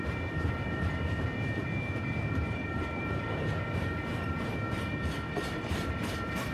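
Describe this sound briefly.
Double-stack intermodal freight cars rolling past, with steel wheels rumbling and clacking over the rail joints. A steady, high ringing tone of several pitches sounds over it.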